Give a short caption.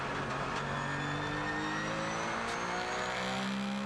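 Porsche 997 GT3 Cup's flat-six race engine, heard from inside the cockpit at full racing pace and running on a 59 mm intake restrictor.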